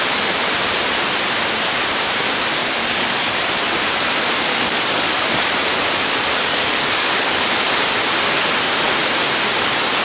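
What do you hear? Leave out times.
Steady, even outdoor rushing noise.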